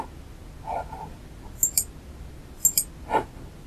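Computer mouse clicking faintly: two quick double clicks about a second apart, with a few softer knocks in between.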